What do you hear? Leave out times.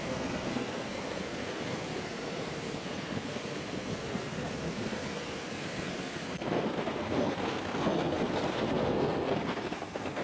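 Heavy surf breaking and washing in a strong onshore wind, with wind buffeting the microphone.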